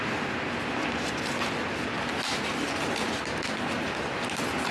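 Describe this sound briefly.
Paper blind-box packaging or card handled close to the microphone, crinkling and clicking.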